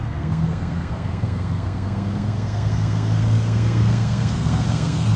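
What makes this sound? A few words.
vehicle engine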